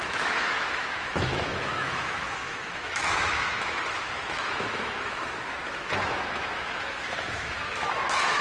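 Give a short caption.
Ice hockey warm-up shots.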